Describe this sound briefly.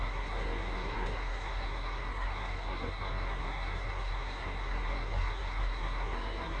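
Truck-mounted crane running throughout, a steady engine drone with a high, steady whine over it. A low rumble of wind on the microphone comes and goes.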